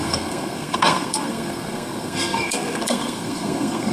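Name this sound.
brake lever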